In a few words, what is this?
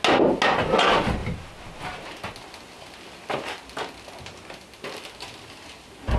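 hammer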